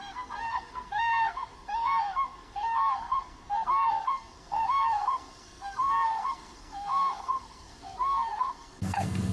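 An animal calling over and over, each call a short honk that rises and falls in pitch, about one a second. Just before the end the sound cuts abruptly to a low hum with quicker calls.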